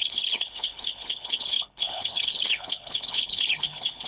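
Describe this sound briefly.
Ciblek alang-alang (prinia) singing vigorously.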